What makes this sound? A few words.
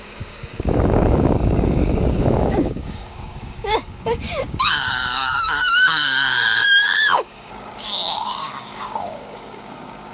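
child's voice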